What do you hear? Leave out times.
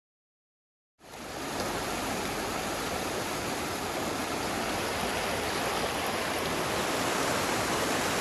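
Mountain stream water rushing over rocks and shallow riffles: a steady wash of running water.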